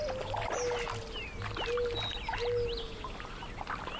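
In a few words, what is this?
birds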